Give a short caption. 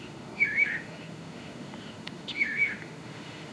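Songbirds chirping outdoors.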